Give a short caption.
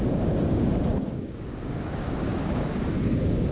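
Steady rush of a whitewater river's rapids, with wind buffeting the microphone and adding a low rumble.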